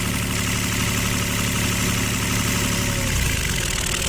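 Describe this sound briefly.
Tractor engine running at a steady idle hum.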